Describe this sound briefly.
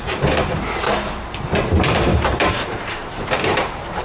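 Plastic clicks and knocks of a 3/4-inch PVC pipe being handled and pushed into its PVC elbow and tee fittings as it is dry-fitted.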